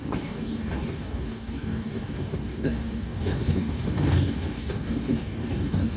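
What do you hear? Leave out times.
Passenger train running on the track: a steady rumble from the coaches, broken by a few sharp clacks of the wheels on the rails.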